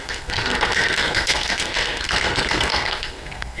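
Typing on a computer keyboard: a quick, uneven run of key clicks as a command is entered.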